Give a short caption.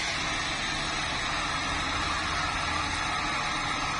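Sawmill band saw running steadily as it cuts through a hardwood beam, a continuous machine drone with a hiss in the high end.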